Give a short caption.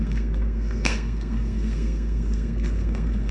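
A handbag and its long fabric strap being handled: faint scattered rustles and ticks.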